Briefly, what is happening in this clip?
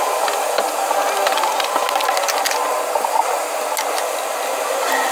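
A few light clicks and taps as a metal door-frame keep is handled and offered up to the frame, over a steady background hiss.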